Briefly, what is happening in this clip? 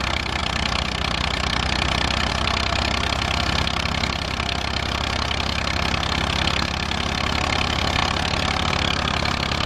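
Massey Ferguson 240 tractor's three-cylinder diesel engine running steadily while driving a wheat thresher.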